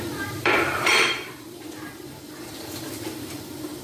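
Two sharp clinks of metal kitchenware, under half a second apart, the second ringing on briefly, over a steady low hum.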